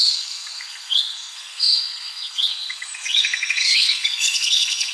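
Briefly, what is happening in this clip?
Birds chirping and singing continuously, many short high calls and trills overlapping.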